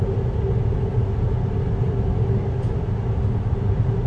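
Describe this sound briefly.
Cab-less passenger-side running sound inside a JR Hokkaido 733 series electric multiple unit, motor car MoHa 733-1002: a steady rumble of wheels on rail with a constant hum.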